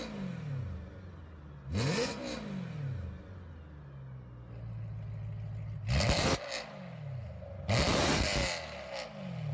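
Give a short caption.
BMW E92 M3's 4.0-litre V8 through an Armytrix valvetronic exhaust, revved hard with no load: a string of quick, sharp blips that fall straight back to idle.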